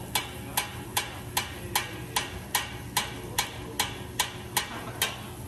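Sharp metal-on-metal clacks in a steady beat, about two and a half a second, each ringing briefly, stopping about a second before the end: a teppanyaki chef tapping his utensils in rhythm during his show, over a low steady hum.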